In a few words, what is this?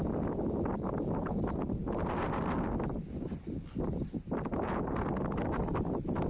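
wind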